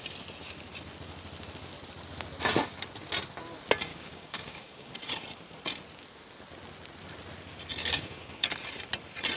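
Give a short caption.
Hot charcoal being scooped from the fire and dropped onto the metal lid of a large biryani pot, a step in dum cooking.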